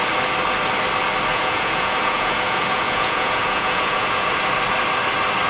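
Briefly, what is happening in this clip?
Scattered metal clicks and knocks as a part is lightly clamped in a metal lathe's chuck.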